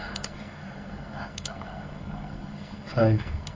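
Computer mouse clicking: three pairs of sharp clicks spread across a near-silent room.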